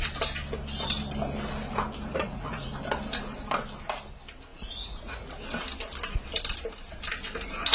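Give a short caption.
A dog eating from a plastic slow-feeder bowl: a steady run of small clicks and rattles as it noses and crunches the food among the bowl's ridges.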